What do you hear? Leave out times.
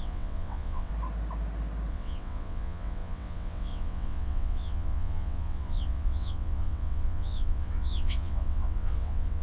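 Hens clucking softly while they peck.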